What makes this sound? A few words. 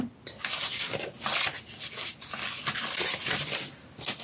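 paper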